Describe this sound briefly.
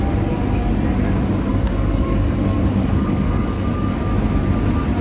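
Steady low rumble of engine or traffic noise, with faint humming tones drifting over it.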